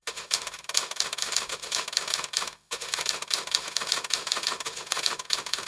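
Typewriter keys clacking in a quick run of keystrokes, about five a second, with a brief pause just under three seconds in, as for a new line.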